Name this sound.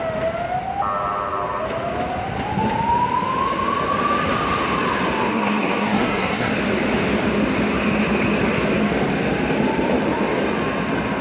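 siren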